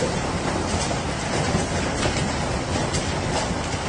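Hail and heavy rain pelting down in a steady, loud rush, with scattered sharp clicks of individual hailstones striking hard surfaces.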